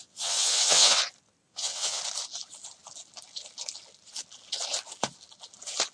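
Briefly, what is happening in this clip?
Paper wrapping on a small ribbon-tied parcel rustling and crinkling as it is handled and the ribbon untied, in irregular bursts.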